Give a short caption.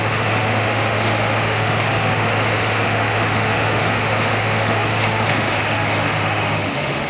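Engine running steadily with a constant low hum under a haze of machinery noise.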